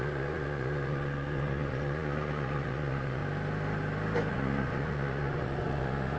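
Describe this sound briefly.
Kawasaki Z1000's inline-four engine running at low, steady revs as the motorcycle cruises slowly, heard from the rider's seat with wind on the microphone.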